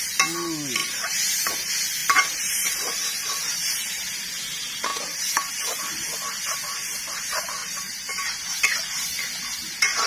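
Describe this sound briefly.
Bamboo shoots and chilli stir-frying in a hot pan: a steady sizzle, with a spatula stirring and scraping and tapping against the pan many times.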